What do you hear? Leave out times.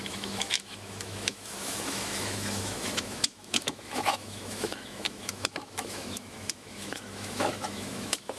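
Gloved hands fitting plastic hose clamps onto rubber coolant hoses: irregular rustling and handling noise with sharp plastic clicks as the clamps' ratchets lock shut, over a steady low hum.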